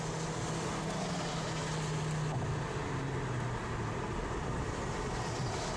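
Steady road and wind noise inside a moving vehicle, with a low hum that drops slightly in pitch about two and a half seconds in.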